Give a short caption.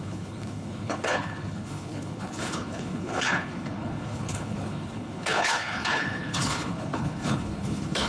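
Shelf panels of a refrigerated display case being lifted out and handled.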